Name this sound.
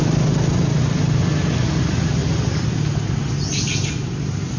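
vehicle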